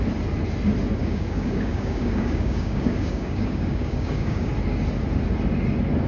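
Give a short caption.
Electric suburban train running on the line, heard from inside the carriage: a steady rumble of wheels on track.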